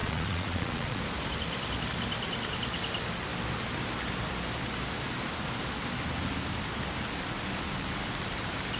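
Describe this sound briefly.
Fountain jets falling into a pool, a steady splashing rush of water, with a low rumble underneath and two short, high, rapid chirping trills.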